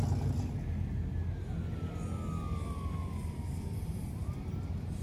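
Low, steady rumble of vehicle engines running. A single high tone slides slowly downward in pitch over about two and a half seconds, starting about a second in.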